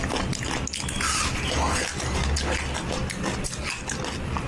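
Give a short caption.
Close-miked biting and chewing of hard frozen ice treats: repeated crisp cracks and crunches as pieces of ice are bitten off and chewed.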